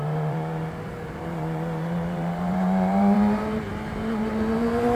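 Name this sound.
motorcycle engine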